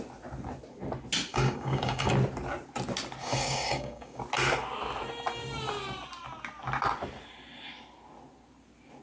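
Hard plastic toy playset parts clicking and knocking as they are handled and pressed into place, a few sharp clicks among softer rattling.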